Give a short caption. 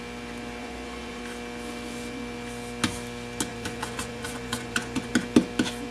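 Steady low electrical hum.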